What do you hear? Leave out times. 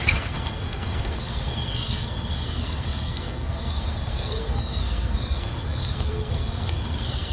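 Bird wings flapping in a few short flutters as a mourning dove flies off and a blue jay lands.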